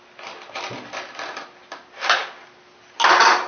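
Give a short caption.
Utility knife scraping and cutting through the thin strip of maple left holding a box lid on after a table-saw cut, with scattered clicks and knocks as the box is handled on the saw table.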